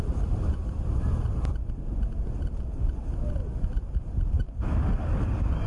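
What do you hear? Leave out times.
Wind buffeting the built-in microphone of a Philips ESee CAM 150 pocket camcorder outdoors.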